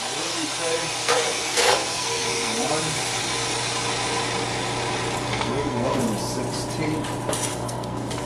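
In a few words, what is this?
chop saw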